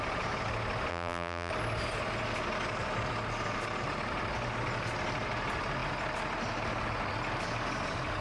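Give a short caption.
Military tactical cargo truck's diesel engine running loud and steady close up, with a low hum under a dense mechanical din.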